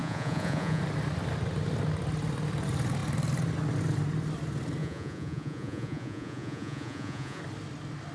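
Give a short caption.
Several quarter midget race cars with Briggs & Stratton Animal single-cylinder four-stroke engines racing on a small oval, making a steady engine drone.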